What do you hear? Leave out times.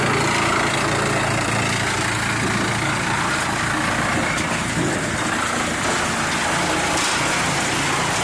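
Drum wood chipper running and chipping scrap wood slabs: a loud, steady machine noise over a low hum.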